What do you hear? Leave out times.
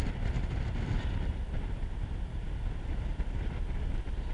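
Wind buffeting the camera's microphone high on an open crane.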